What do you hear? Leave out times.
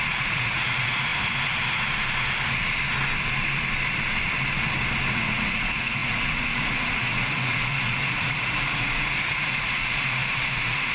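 Porsche Carrera S driven at speed, heard from a camera on its front hood: a steady rush of wind over the microphone.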